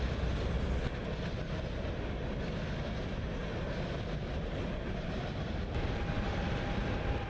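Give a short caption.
Coal train of hopper cars rolling across an elevated steel girder bridge: a steady noise of wheels on rails and cars passing.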